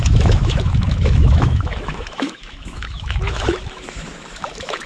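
A hooked rainbow trout splashing and thrashing at the surface of the water close in, a string of small splashes and slaps. A low rumble on the microphone dies away about two seconds in.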